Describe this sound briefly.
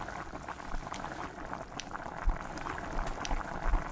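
Chicken pieces with tomatoes and chillies bubbling in their juices in an aluminium pot, with a metal spoon stirring and clinking against the pot now and then.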